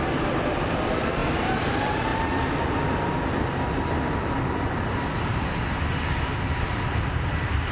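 Airbus A321neo twin turbofan engines at takeoff power on the runway roll: a heavy steady roar with a whine that rises over the first couple of seconds as the engines spool up, then holds steady.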